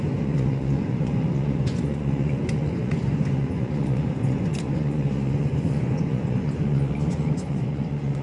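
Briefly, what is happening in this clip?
Steady low rumbling background hum, with a few faint taps and clicks from hands handling a clear acrylic stamping block and card.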